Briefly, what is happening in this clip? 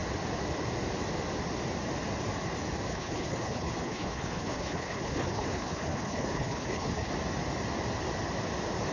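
Waterfall and white-water rapids rushing steadily, an even, unbroken hiss of falling and churning water.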